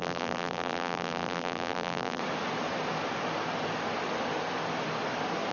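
Steady hiss of background room noise, with no distinct clicks or handling sounds standing out.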